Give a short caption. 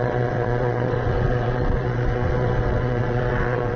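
Vespa scooter's single-cylinder engine running steadily while riding.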